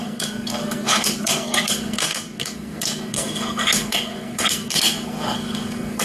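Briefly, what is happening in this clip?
Wooden fingerboard with bearing wheels flicked through tricks on a stone countertop: many sharp, irregular clacks as the deck pops and lands, with a faint rolling rumble between them. A steady low hum runs underneath.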